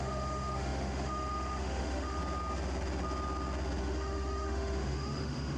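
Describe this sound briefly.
Caterpillar tandem asphalt roller's diesel engine running steadily.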